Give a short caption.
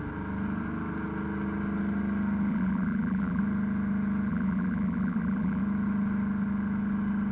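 2015 Chevrolet Camaro RS engine idling through its dual exhaust, heard from behind the car.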